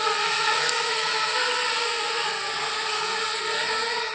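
FPV cinelifter drone hovering and climbing overhead: a steady propeller whine of several tones at once, its pitch dipping slightly at first and then holding.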